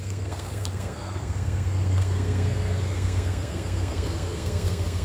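Low, steady rumble of road traffic on the Rawang Bypass highway, swelling slightly about two seconds in.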